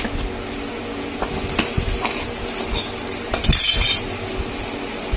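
Light clicks and knocks of flat-pack assembly parts being handled on a cardboard box, with a louder rustling scrape about three and a half seconds in as a paper instruction sheet is picked up.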